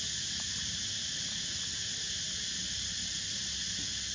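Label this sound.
cicada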